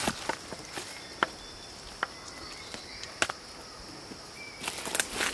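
Insects droning steadily at a high pitch, with scattered sharp clicks and knocks and a burst of rustling about four and a half seconds in.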